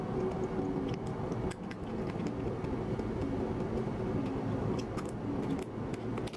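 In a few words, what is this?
ice cream bar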